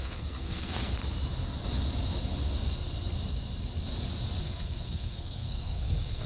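Steady high-pitched chorus of insects, with a low rumble of wind on the microphone underneath.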